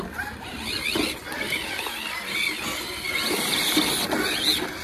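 Electric motor and drivetrain of an RC scale rock crawler whining in short wavering bursts as it is driven on wet rock, with a sharp knock right at the start.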